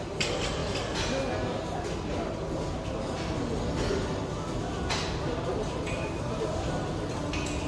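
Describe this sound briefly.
Barbell with bumper plates lowered from overhead to a rubber gym floor.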